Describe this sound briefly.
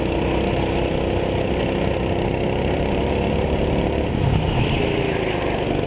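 Small go-kart engine running hard, heard from on board.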